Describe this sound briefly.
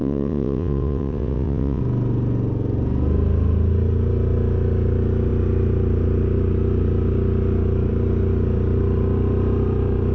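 Four-wheeler (ATV) engine running steadily.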